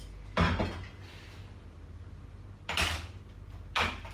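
Three sharp knocks from a ring light's tripod stand being handled and adjusted: the loudest about half a second in, then two more near the end, a second apart.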